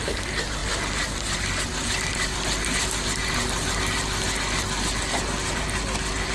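Calm outdoor background hiss with a faint, steady engine hum, and a few light clicks near the start.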